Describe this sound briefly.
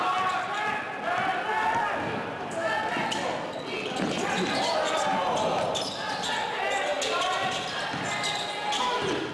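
Basketball bouncing on a hardwood gym floor during live play, among indistinct voices of players and spectators echoing in a large gymnasium.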